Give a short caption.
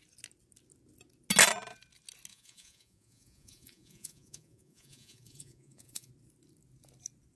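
Knife tapping and scraping against a metal tray while a fish is cleaned, with scattered sharp clinks.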